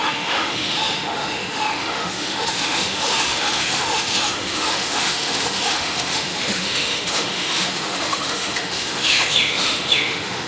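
Beetroot juice simmering and sizzling in a non-stick frying pan over a low gas flame, being reduced until its water cooks off, while a slotted plastic spatula stirs it around the pan. A steady low hum runs underneath.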